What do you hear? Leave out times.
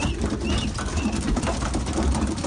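A loft full of young racing pigeons.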